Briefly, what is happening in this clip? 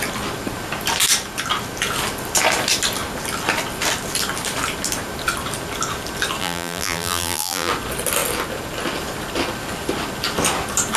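Close-miked eating of nachos: tortilla chips crunched and chewed, with many small, irregular mouth clicks and crackles.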